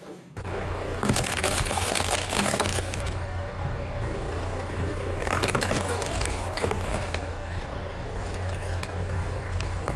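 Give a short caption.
Car tyres crushing objects on pavement. First an aloe vera leaf cracks under the tread.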